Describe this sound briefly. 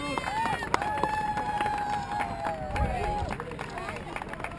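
Roadside spectators shouting and cheering as a stream of runners goes by, including a few long drawn-out calls. Under the voices are many quick footfalls of running shoes on asphalt.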